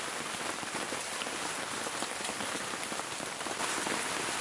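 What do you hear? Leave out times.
Heavy rain falling steadily.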